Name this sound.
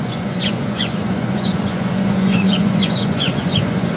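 birds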